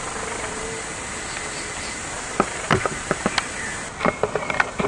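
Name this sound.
bird call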